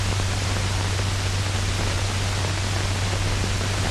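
Steady hiss with a constant low hum, the background noise of an old film soundtrack; no other sound stands out.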